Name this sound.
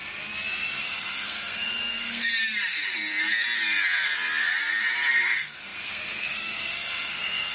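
rotary tool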